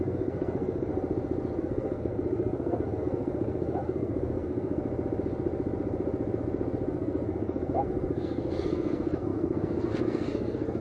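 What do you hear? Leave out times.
Coleman CT200U mini bike's small single-cylinder four-stroke engine running at a steady speed while riding on snow, with a red ATV's engine running close alongside.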